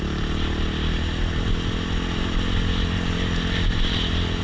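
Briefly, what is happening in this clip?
Off-road trail motorcycle engine running under changing throttle as it rides a dirt track.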